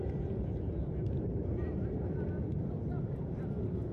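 Footballs being kicked on an artificial-turf pitch, two sharp thuds about a second and three seconds in, over a steady low rumble and faint distant shouts of players.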